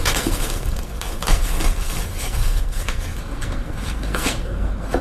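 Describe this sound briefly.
Plastic shrink wrap being torn and crinkled off a sealed trading-card box, in a series of short rips and crackles with handling rubs in between.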